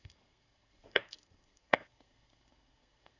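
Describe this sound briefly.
Knife chopping on a cutting board.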